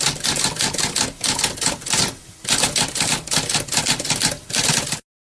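Typewriter typing: a quick run of key strikes with a brief pause about halfway through, stopping a little after five seconds in.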